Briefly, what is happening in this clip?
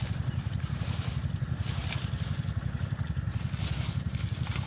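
Water hyacinth being pulled by hand from shallow muddy water: leaves rustling and water sloshing in short irregular bursts. Under it runs a steady low engine drone with a rapid, even pulse.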